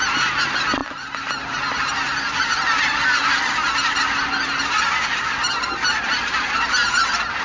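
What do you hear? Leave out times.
A large flock of greater white-fronted geese calling all at once, a dense, unbroken chorus of honking as the birds lift off the lake and fly overhead.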